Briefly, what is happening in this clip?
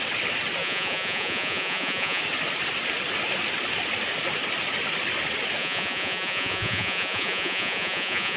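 Small mountain stream flowing and splashing over rocks in a low cascade, a steady even rush of water.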